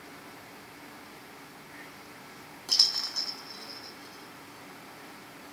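A cat toy ball with a small bell inside rattling and jingling about two and a half seconds in: a quick burst of clicks, then a short bright ring that fades within a second.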